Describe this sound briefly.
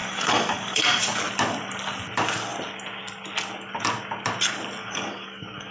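A ladle stirring and scraping ripe jackfruit pieces cooking in sticky jaggery and grated coconut in a metal pan.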